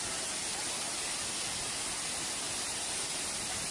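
Steady, unbroken rush of a large waterfall cascading down a steep valley, heavy with spray.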